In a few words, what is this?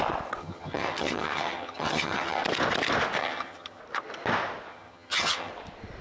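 shotgun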